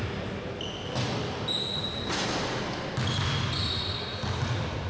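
Basketball game sounds on a gym court: a ball bouncing in irregular thuds and sneakers squeaking in short high chirps, several of them between about one and four and a half seconds in.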